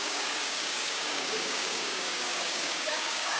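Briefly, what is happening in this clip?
Steady rush of the Saltaninsky underground waterfall.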